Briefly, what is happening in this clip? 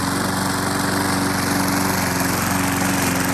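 Small engine of a walk-behind rotary lawnmower.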